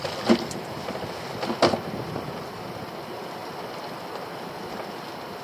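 Wind buffeting the microphone over the steady wash of sea around a small open fishing boat, with two sharp knocks about half a second and one and a half seconds in as the stacked lobster pots are handled.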